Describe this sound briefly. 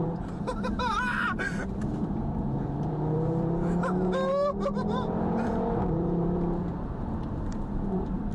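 2017 Audi TT RS's turbocharged 2.5-litre five-cylinder engine and sports exhaust under hard acceleration. The pitch rises through the revs and drops back at each upshift, several times over, with a few short sharp cracks.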